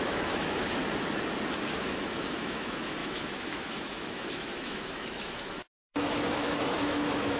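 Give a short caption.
A freight train of container flat wagons rolling away over the rails, its noise slowly fading.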